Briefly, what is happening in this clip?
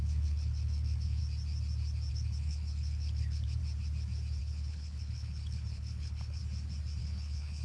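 Insects chirring steadily in grass: a continuous high, finely pulsing trill, over a steady low rumble.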